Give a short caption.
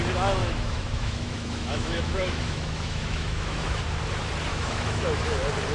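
Jet ski engine running steadily under way, with rushing water and wind buffeting the microphone.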